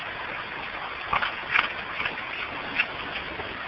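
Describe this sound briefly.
Raccoon crunching dry cat food kibble out of a dish.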